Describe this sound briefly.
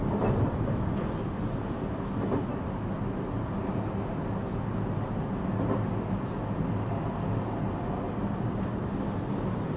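Running noise of a JR West 321 series electric train heard inside the car.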